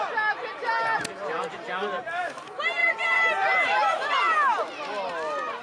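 Spectators shouting and calling out at a soccer match, several high voices overlapping, with one sharp knock about a second in.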